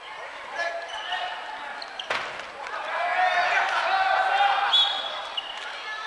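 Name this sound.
players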